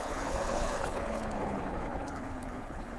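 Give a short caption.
Electric motor whine from a Talaria Sting electric dirt bike under way, its pitch climbing and dropping several times as the bike speeds up and slows. A steady low rumble of wind on the microphone runs beneath it.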